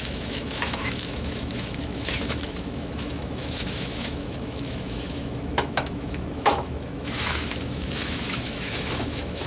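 Plastic bubble wrap and a plastic bag crinkling and rustling in the hands as they are pulled off a small cordless-phone charger cradle, with a few sharp clicks about six seconds in.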